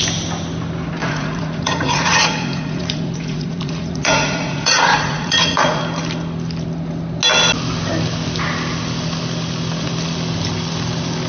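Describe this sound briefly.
A utensil stirring and scraping in a metal cooking pot of seafood and vegetables, with sharp clinks and knocks against the pot in quick runs.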